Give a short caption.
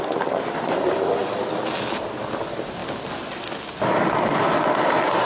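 Skateboard wheels rolling over rough pavement: a gritty rumble full of small clicks, which jumps in loudness and tone a few times.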